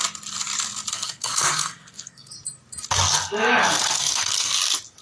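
Knife shredding a cabbage head held in the hand: quick, crisp crunching cuts through the leaves. They stop for about a second near the middle, then start again, denser.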